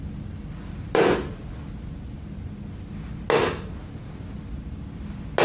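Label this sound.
dartboard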